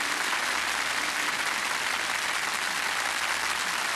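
Studio audience applauding steadily after a stage performance.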